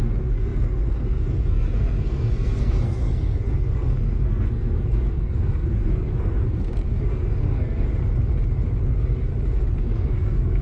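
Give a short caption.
Steady wind rumble buffeting the microphone of a camera mounted on a moving bike, with tyre noise from the concrete road underneath.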